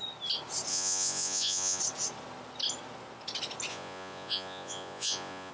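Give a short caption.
Western Kingbirds calling while mobbing a great horned owl: sharp, high-pitched kip notes.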